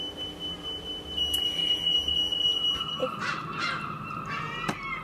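A smoke alarm sounding a steady high-pitched tone, set off by cooking in the house. About three seconds in it gives way to seagulls squawking over and over, with one sharp click near the end.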